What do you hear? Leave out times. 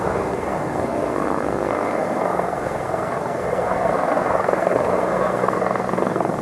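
Mil Mi-24P attack helicopter in flight, its rotors and twin turboshaft engines making a steady drone.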